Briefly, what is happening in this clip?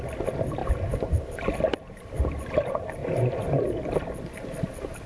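Muffled underwater water noise: water sloshing and gurgling around the camera, surging irregularly, over a steady low drone.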